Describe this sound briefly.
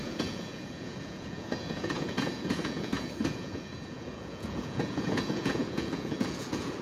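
Freight train tank cars rolling past close by, their wheels clicking and clattering over the rail joints.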